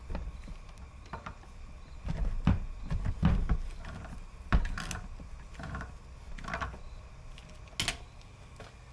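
Irregular metal clicks and knocks of channel-lock pliers gripping and twisting a seized brake caliper piston to work it loose, with a few louder knocks scattered through.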